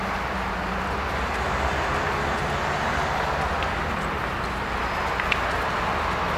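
Steady outdoor background noise with a low rumble underneath, and a couple of faint clicks about five and a half seconds in.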